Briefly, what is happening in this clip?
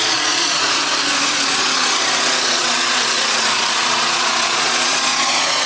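Mud-bog truck's engine revved hard and held at high revs while it plows through a mud pit.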